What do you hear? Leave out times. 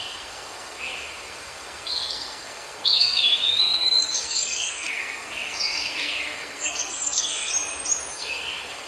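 Forest birdsong: several birds chirping and whistling, with one bird's swooping whistle recurring a few times, over a faint steady background hiss.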